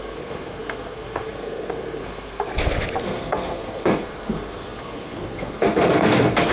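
A few faint light ticks of a cockatiel's beak pecking at a hard-boiled egg, then rustling and sharp knocks from the camera being handled and swung about, loudest a little before the end.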